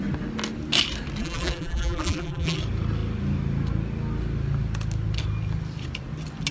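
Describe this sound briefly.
Small plastic building bricks clicking and clattering as they are picked up, sorted and fitted together by hand, in sharp irregular clicks.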